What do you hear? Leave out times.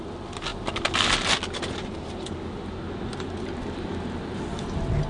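Wooden fish-cake skewers clicking and clattering against one another and the broth pot as they are lifted and handled.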